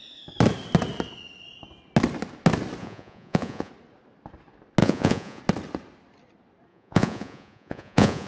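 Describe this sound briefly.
Fireworks going off.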